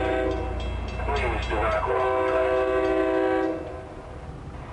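Horn of an approaching SEPTA electric commuter train sounding two long chord blasts, the first ending about half a second in and the second lasting about a second and a half, warning for the grade crossing.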